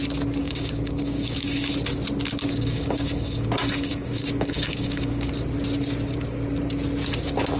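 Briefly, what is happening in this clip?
Sheets of patterned paper and card handled, folded and pressed together by hand: irregular rustling and small sharp taps, sped up to double speed, over a steady low hum.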